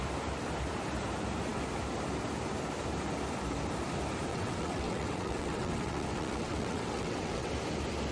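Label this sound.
rushing noise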